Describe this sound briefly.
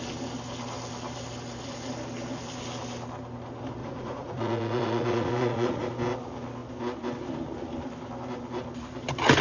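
Small electric cement mixer running with a steady hum as its drum turns.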